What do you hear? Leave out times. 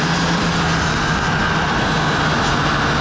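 Snowmobile engine running steadily at riding speed.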